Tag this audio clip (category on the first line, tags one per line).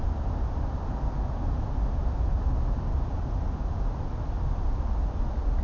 Soundscapes > Nature
data-to-sound
natural-soundscape
field-recording
soundscape
artistic-intervention
sound-installation
weather-data
phenological-recording
modified-soundscape
nature
alice-holt-forest
raspberry-pi
Dendrophone